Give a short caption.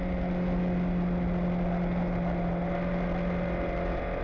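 Fun Cup race car's 1.8-litre petrol engine at racing speed, heard loud from the cockpit.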